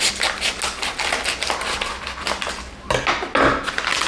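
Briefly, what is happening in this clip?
Glass storage jars with wooden lids being handled on a table: a string of short clinks, knocks and rustles as jars and lids are set down and moved.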